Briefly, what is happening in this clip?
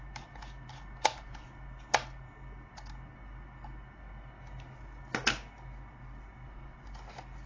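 Scattered small clicks and taps.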